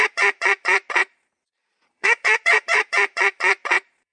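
Duck call blown in a chop-chop cadence: rapid, clipped quacks, about six a second, a responsive call meant to sound like a duck answering another. One run of notes ends about a second in, and after a short pause a second run of about ten notes follows.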